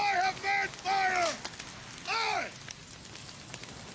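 A man's loud, high-pitched triumphant shouts, four in about the first three seconds, each dropping in pitch at its end. Beneath them is a steady crackling hiss from the open fire.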